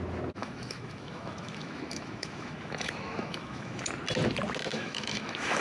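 Scattered light clicks and knocks, thickest about four and a half seconds in, from handling a freshly caught small bass and a pair of fishing pliers aboard a plastic sit-on-top kayak.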